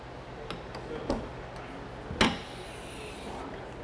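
A few light clicks and knocks, then one sharper, louder knock a little past halfway, over a low steady hum.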